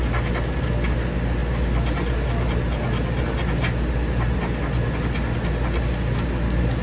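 A coin scraping the scratch-off coating from a paper lottery ticket: a steady scratching, full of quick little ticks as the coin edge drags across the card.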